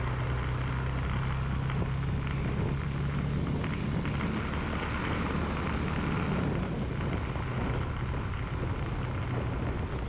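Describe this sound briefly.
Small motorcycle engine running at a steady cruise, with a constant wash of wind and road noise from riding along a paved road.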